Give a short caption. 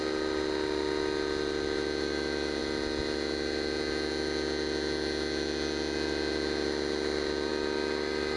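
Nitro-powered RC helicopter (JR Vibe 55 with an O.S. glow engine) in flight: the high-revving engine and rotor make a steady whine.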